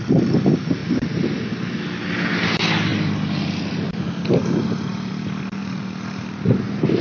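Motorcycle engine running with a steady hum, and a hiss that swells and fades about two and a half seconds in as a vehicle goes by. A few soft knocks.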